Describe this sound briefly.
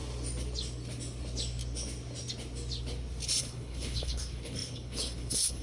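Aerosol lubricant spray can giving several short hissing squirts through its straw nozzle into a sticky lock mechanism.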